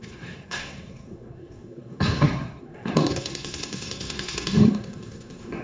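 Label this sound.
gas stove igniter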